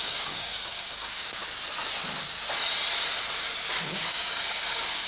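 Steam locomotive hissing steam as it rolls slowly past, a steady noisy hiss that grows louder about three seconds in.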